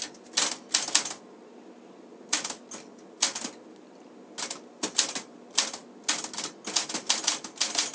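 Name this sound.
typewriter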